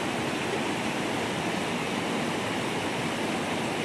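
Steady rush of creek water pouring down a small cascade over boulders.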